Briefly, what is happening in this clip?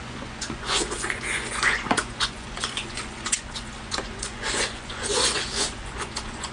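Close-miked chewing and biting of braised lamb leg meat: many irregular smacks and clicks of the mouth as it is eaten.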